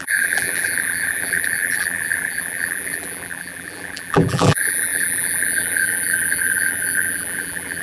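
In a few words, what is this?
clinking objects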